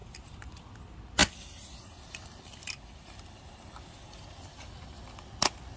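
Two survival matches struck on a matchbox striker strip about four seconds apart, each a sharp scrape that flares into a short fizzing hiss as the match head ignites.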